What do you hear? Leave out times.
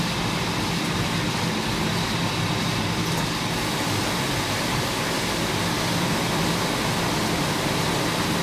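Steady hiss and hum of sock-knitting machinery running on a factory floor, with a faint high whine over it.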